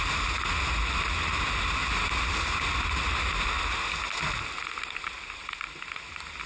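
Water rushing over the sheet of a FlowRider artificial-wave surf machine, with a low rumble underneath. A boat engine's drone cuts off just at the start. The rush drops in level about four seconds in, leaving fainter splashing and small clicks.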